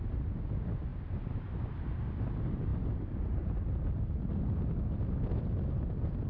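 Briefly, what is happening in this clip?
Steady road and wind noise of a car travelling at speed: a low tyre rumble under rushing wind.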